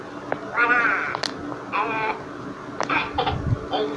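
A high-pitched voice gives two short calls with wavering pitch, about a second in and again about two seconds in. A few sharp clicks fall between them.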